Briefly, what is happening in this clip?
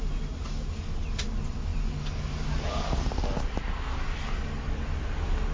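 Steady low rumble of a coach's engine and running gear, heard from inside the passenger cabin.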